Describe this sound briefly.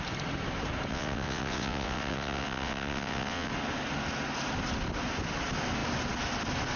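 Vehicle engine humming steadily as it drives up a snowy mountain road, under heavy wind rushing over the microphone.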